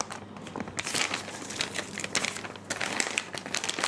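Shopping bags rustling and crinkling in irregular small crackles as a hand rummages in them and lifts out a wrapped bag of purchases.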